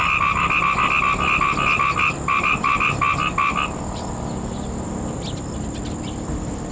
椰油村, Koto island - Frogs and Traffic Sound
Frogs sound, Traffic Sound
Zoom H2n MS +XY
Lanyu Township, Taitung County, Taiwan, 30 October 2014, 07:56